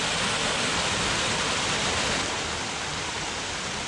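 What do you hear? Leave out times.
Small forest waterfall cascades pouring into a pool.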